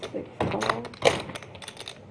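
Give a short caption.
Poker chips clicking as players handle and stack them at the table: about half a dozen sharp, separate clicks at uneven intervals, with faint chatter around the table.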